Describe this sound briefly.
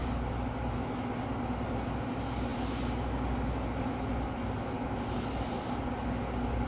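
Steady low hum and hiss of room background noise, with three faint short high whistles spread through it.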